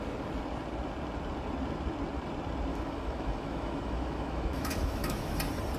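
Tap water running steadily into a stainless steel sink as vegetables are rinsed and rubbed under it by hand, with a few light clicks and knocks from about four and a half seconds in.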